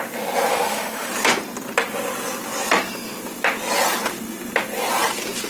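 White chalk drawing on a chalkboard: strokes scraping along the board, broken by six sharp taps as the chalk strikes it.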